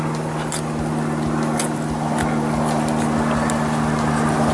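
A motor runs with a steady, unchanging hum, joined by a few light clicks.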